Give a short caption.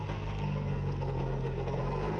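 A model airplane's engine and propeller heard from a camera on the airframe.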